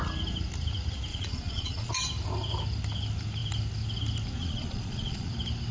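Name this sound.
insect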